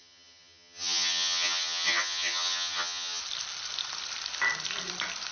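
Chopped onions dropped into hot oil in a kadai, bursting into loud sizzling frying about half a second in, which goes on steadily and eases slightly.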